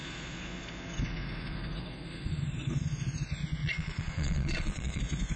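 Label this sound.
rumble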